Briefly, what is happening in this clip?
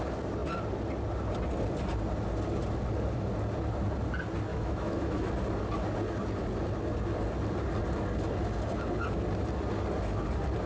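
Postojna Cave tourist train running steadily on its rails, heard from on board. It makes a constant low rumble with scattered clicks from the wheels and track.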